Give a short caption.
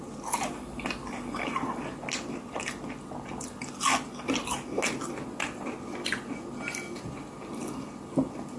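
Close-miked eating sounds.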